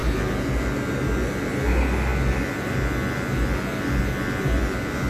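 Wahl electric hair clipper running with a steady hum while cutting a fade on the side of the head, its blade fitted with a guard comb.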